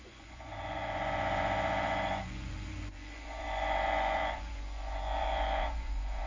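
Mastercraft MAXIMUM 6-inch variable-speed bench grinder running with a steady motor hum, while a piece of 2x4 wood is pressed against the wheel four times. Each contact gives a grinding sound lasting one to two seconds, the first the longest.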